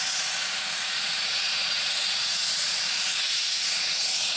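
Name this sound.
helicopter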